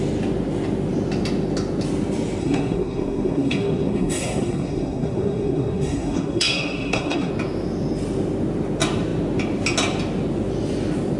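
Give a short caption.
Irregular sharp metal clinks and knocks from tools and fittings as an exhaust muffler is fitted inside a steel generator enclosure, over a steady hum.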